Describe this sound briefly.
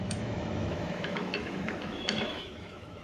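Scattered small metallic clicks and taps as steel crimping dies are handled and seated in the jaws of a hydraulic crimping tool.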